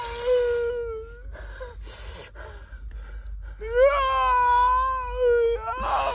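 A voice wailing in two long, drawn-out cries, each held on a steady high pitch that sinks a little at the end. Each cry is broken by a harsh, breathy sob.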